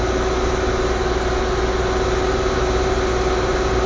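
Steady machine hum of a running fan-and-compressor unit: a constant low drone with a held mid tone over it, unchanging throughout.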